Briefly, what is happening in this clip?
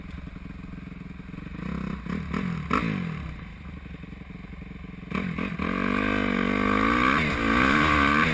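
Suzuki RM-Z250 four-stroke single-cylinder dirt bike engine, heard from the rider's helmet.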